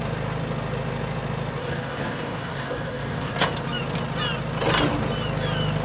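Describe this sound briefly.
Toy RC excavator's small electric motors whirring steadily as its arm works the sand. There are a couple of sharp clicks.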